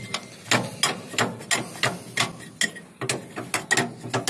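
Ratcheting wrench clicking in uneven strokes, about three a second, as a bolt is screwed in on a combine harvester.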